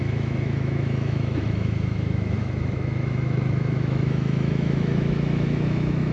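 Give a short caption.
Motorcycle engine running steadily on the move, with wind and road noise; the engine note shifts a little in pitch a couple of times.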